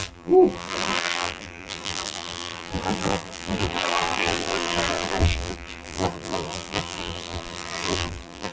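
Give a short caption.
Clear plastic packing tape crinkling and tearing as it is peeled off a cardboard shipping box by hand.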